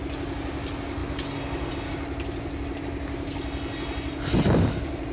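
Sawmill band saw running with a steady hum as boards are fed along the blade and ripped into strips. A short, louder burst comes about four seconds in.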